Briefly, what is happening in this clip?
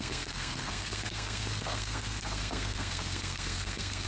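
Steady rain: a constant hiss with many separate drops ticking, over a faint low steady rumble.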